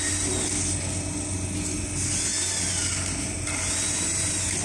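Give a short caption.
Steady hum of a leather lamination machine.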